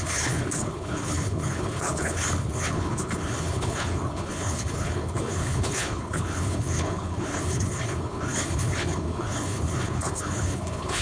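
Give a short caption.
Carbon steel pocketknife blade (1095 steel) drawn in repeated strokes across a Shapton Glass whetstone, a soft continuous scraping and rasping.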